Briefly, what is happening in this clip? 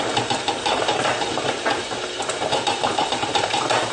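Melted candle wax being poured from a metal pouring pitcher into small glass candle jars, with irregular light clicks and taps throughout.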